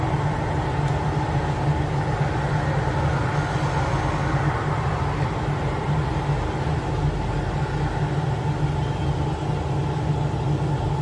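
Steady low hum and rumble of background noise with a few faint constant tones, unchanging throughout and with no distinct events.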